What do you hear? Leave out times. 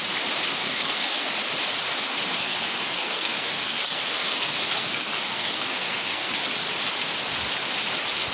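Heavy rain pouring down in a steady hiss.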